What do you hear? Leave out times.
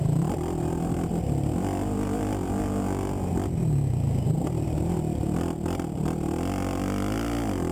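Stock 2006 Yamaha YFZ450 ATV's single-cylinder four-stroke engine revving hard and dropping back again and again.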